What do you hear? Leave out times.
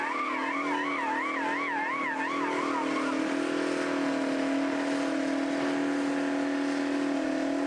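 Twin-turbo V16 engine of a Mack cab-over truck held at high revs through a long burnout, its rear tyres spinning and smoking.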